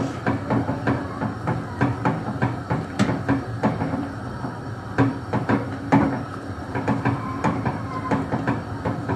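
A pot of boiling water on the hob with a wire spider skimmer being moved through it around a blanching yufka sheet: a steady run of small, irregular knocks and pops, a few a second, over a faint low hum.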